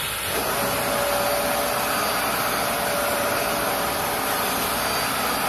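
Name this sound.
vacuum cleaner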